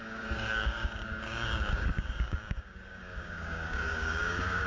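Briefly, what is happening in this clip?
Racing kart engine heard from the kart itself, revving up along the straights and dropping in pitch as the driver lifts for corners, three climbs and two drops in turn.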